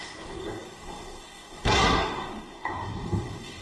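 A sharp thump with a short ringing tail about two seconds in, then a softer knock a second later: a handheld microphone being bumped as it is passed from one person to the next.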